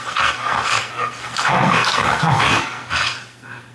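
Two Siberian huskies play-fighting, giving a run of short, rough vocal sounds and breaths in irregular bursts that die away in the last second.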